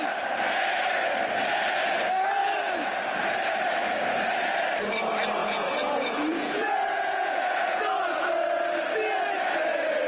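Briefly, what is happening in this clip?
A large block of football supporters singing a chant together, thousands of voices in unison.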